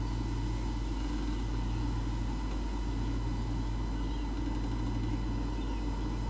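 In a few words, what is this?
hum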